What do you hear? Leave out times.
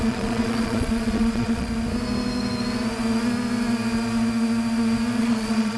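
3DR Iris+ quadcopter's electric motors and propellers running with a steady multi-tone hum, picked up by the GoPro mounted on the drone.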